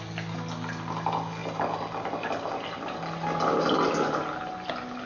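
Hot water at about 80 °C poured from a stainless-steel carafe into a ceramic kyusu teapot over hojicha leaves: a splashing trickle that swells about three and a half seconds in.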